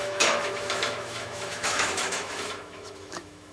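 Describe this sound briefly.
Passenger elevator.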